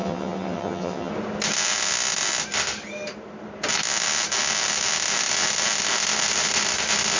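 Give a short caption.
Electric arc welding on steel.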